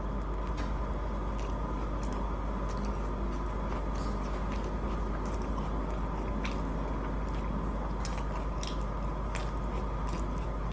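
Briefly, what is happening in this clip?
Close-miked chewing and biting of a spicy chicken burger, many small mouth clicks scattered throughout, over a steady low hum.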